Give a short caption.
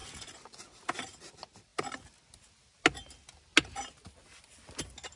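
A hand hammer striking fieldstone, heard as a string of sharp, irregular knocks.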